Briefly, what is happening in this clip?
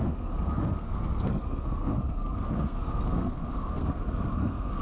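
Steady, loud wind buffeting on a bike-mounted camera's microphone at around 55 km/h, mixed with the rumble of tyres on the road.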